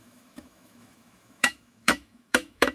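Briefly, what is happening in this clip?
Chopping strikes on green bamboo.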